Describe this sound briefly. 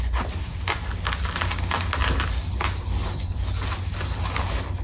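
Gritty bonsai soil mix with crushed brick being pushed and worked in by gloved hands around the roots in a plastic pot: faint, irregular crunching and scratching of grit.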